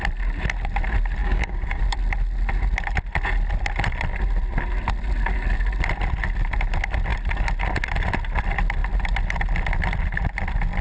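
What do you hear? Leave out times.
Mountain bike ridden fast along a dirt forest singletrack: steady wind rumble on the microphone with constant rattling and knocking from the bike jolting over the trail.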